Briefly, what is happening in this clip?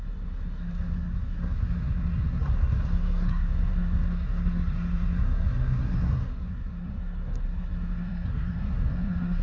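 An engine running steadily.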